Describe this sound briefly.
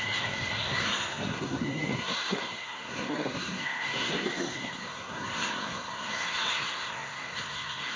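Case IH 9120 combine harvester running under load as it cuts and threshes wheat: a steady, dense machine sound of diesel engine, threshing rotor and header, with a thin high whine held throughout.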